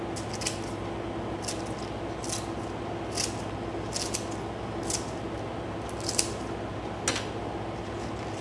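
Kitchen scissors snipping crisp lettuce leaves, a sharp cut roughly once a second at an uneven pace, over a steady low hum.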